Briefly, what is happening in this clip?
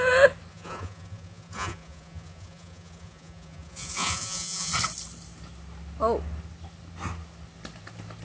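Water hissing hard from a garden hose spray nozzle in two long spells.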